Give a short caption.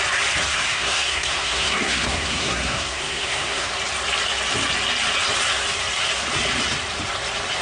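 Chicken pieces sizzling steadily in oil and tikka masala in a non-stick frying pan on low heat, with a few light scrapes and knocks of a silicone spatula as they are stirred.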